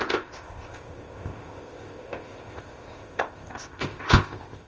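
An interior door being opened and handled: a few sharp clicks and knocks from the latch and door, then a heavy thud, the loudest sound, a little over four seconds in.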